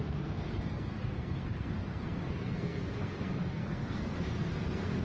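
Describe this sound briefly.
Steady city road traffic, a continuous low rumble of vehicles on the streets below, with no single vehicle standing out.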